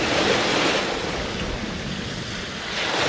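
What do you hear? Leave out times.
Ocean waves breaking and washing back.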